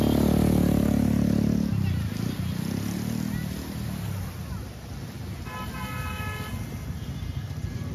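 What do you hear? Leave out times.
Motor traffic wading through a flooded street: vehicle engines running continuously.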